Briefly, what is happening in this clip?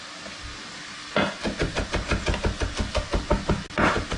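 Chef's knife rapidly mincing smashed garlic on a wooden cutting board.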